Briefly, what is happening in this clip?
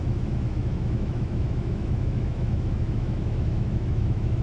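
Deep, steady rumble of a large passenger ferry's engines and propellers as it manoeuvres away from the pier.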